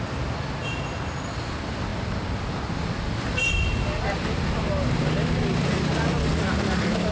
Soundscapes > Urban
Street sounds in Cali Colombia - vendors, motorcycles and people. Recorded with "Shure MV88+", Date: 2024-11-21 09:36
field-recording, language, people, Spanish, street, traffic